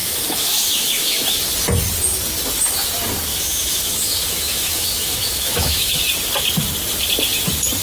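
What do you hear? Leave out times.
Birds chirping over a steady outdoor background.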